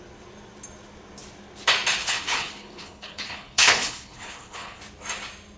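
A few sharp metal-on-metal knocks with short ringing tails as a frozen bronze bushing is worked into a heated steel tube; the loudest comes about three and a half seconds in. A faint steady hum runs underneath.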